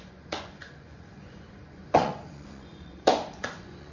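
Roti dough being patted flat between the palms, a couple of soft slaps, followed by two louder knocks about a second apart.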